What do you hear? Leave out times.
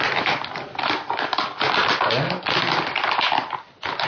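Plastic mass-gainer bag crinkling and rustling as it is handled by hand, in quick irregular crackles.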